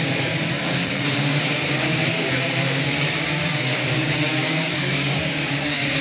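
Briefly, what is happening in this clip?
Suzuki Satria two-stroke race motorcycles revving hard around the circuit, several engines heard at once, their pitch rising and falling with throttle and gear changes.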